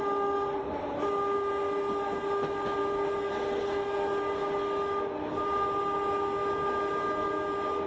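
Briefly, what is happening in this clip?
Heliopolis tram running, heard from inside the driver's cab.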